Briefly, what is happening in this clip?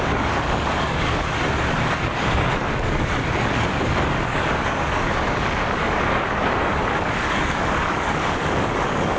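Steady wind rushing over the microphone on top of the noise of a moving vehicle travelling along a road.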